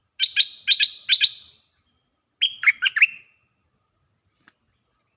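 Stripe-throated bulbul calling: two quick bursts of sharp, high chirping notes, about four notes each, the second burst coming about a second after the first ends.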